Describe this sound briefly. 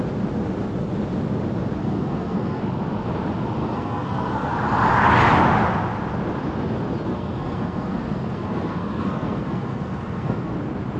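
Steady road and tyre noise of a car driving through city streets.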